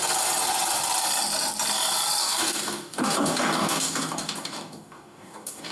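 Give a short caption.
Manual chain hoist being worked to lower the mower.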